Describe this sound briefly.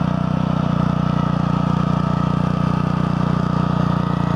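BCS 850 walk-behind tractor's engine running steadily under load while it drives a Berta rotary plow through sod.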